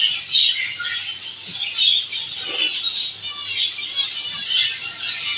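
Zebra finches calling with many short, high chirps, including a quick run of repeated notes around the middle.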